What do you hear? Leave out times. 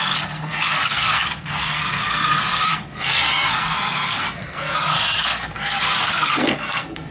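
Electric drive motors and gearbox of a small double-sided stunt RC car whirring with a thin whine, starting and stopping again and again as it drives, with its tyres scrubbing on artificial turf.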